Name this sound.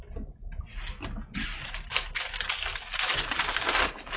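card pack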